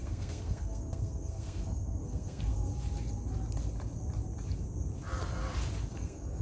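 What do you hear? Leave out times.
Woodland ambience with a steady high insect drone.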